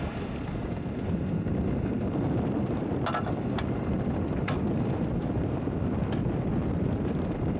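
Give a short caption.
Wind noise on the microphone, with a faint steady whine from a 12 V electric net hauler's motor as it reels in a fishing net, and a few light clicks.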